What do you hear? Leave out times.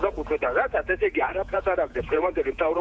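Continuous speech from the studio talk show; no other sound stands out.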